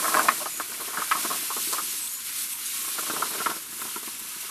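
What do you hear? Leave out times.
Plastic mesh sacks of onion sets rustling and crackling as they are handled, with the small bulbs rattling as they are tipped into a plastic bucket.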